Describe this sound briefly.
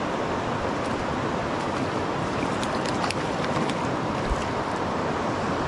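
Fast river water rushing steadily over rocks in a riffle.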